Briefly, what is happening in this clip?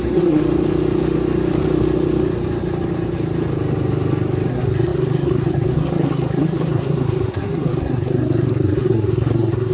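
Lida 250cc ATV engine running under way.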